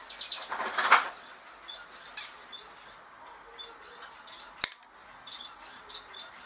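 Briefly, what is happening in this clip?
Pet budgerigars chirping.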